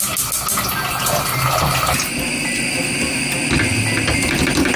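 Seaweed and oysters in soy sauce hissing wetly in a wok as the gas flame heats it, stirred with a wooden spatula. The spatula knocks against the pan several times near the end, and a steady high whine comes in about two seconds in.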